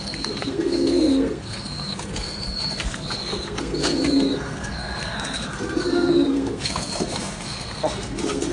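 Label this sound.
pigeon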